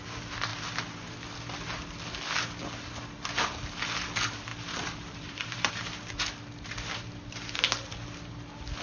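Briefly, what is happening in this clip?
Bubble wrap rustling and crinkling as it is handled and pulled off a replacement laptop LCD panel, with irregular sharp crackles.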